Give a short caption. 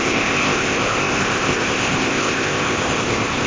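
Steady hiss of a portable camping stove's burner under an aluminium pot.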